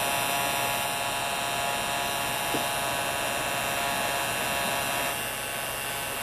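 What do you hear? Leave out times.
Handheld electric heat gun running steadily, its fan motor giving a constant hum while it warms and softens wet tint film on a headlight lens.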